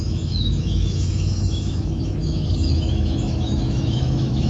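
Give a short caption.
Small birds chirping and twittering in a busy, continuous chatter of short calls, played from a bird video on a TV, with a steady low hum underneath.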